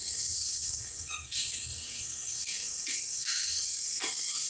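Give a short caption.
Steady high hiss of textile knitting machines running on a factory floor, with a few sharp clicks.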